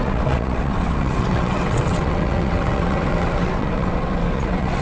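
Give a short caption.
Scania R410 truck's six-cylinder diesel idling steadily.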